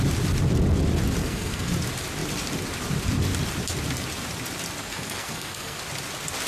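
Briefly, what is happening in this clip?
Thunderstorm: steady rain hissing throughout, with two spells of rolling thunder.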